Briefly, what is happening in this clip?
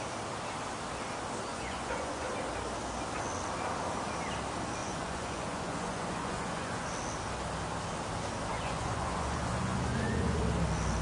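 Outdoor evening ambience.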